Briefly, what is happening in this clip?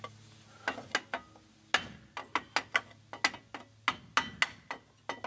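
Hammer striking a block held against the brake drum of a 1994 Chevy pickup to knock the stuck drum loose from the hub.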